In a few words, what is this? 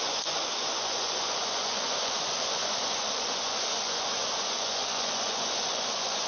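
stream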